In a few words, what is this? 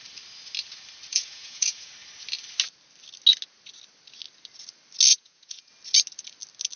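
clicking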